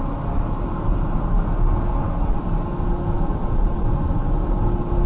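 Road noise of a moving car as picked up inside the cabin by a dash cam: a steady low rumble of tyres and engine with a faint steady hum running through it.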